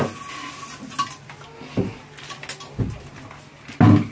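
Handling clatter of a braided metal sprayer hose and its fittings against a toilet: a few scattered knocks and light metallic clinks, the loudest knock near the end.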